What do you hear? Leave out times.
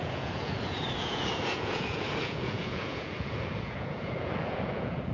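A-10 Thunderbolt II's twin TF34 turbofan engines flying by.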